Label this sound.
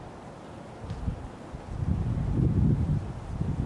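wind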